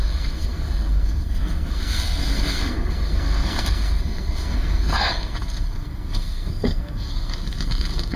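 Rustling and small knocks of a person settling under a sleeping bag in a rowing boat, over a steady low rumble, with one sharp click about six and a half seconds in.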